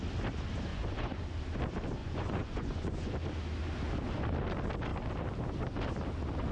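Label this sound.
wind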